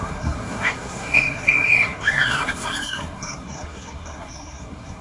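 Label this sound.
agility teeter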